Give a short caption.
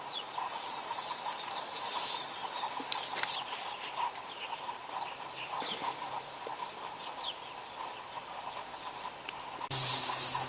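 Outdoor ambience: faint scattered bird chirps over a steady background hiss.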